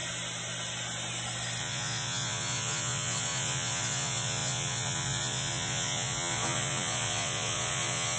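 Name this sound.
drill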